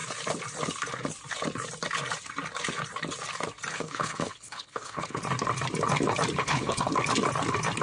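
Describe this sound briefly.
Wooden masher pounding boiled amaranth leaves and red chillies in an aluminium pot: a fast, loud run of strokes against the pot.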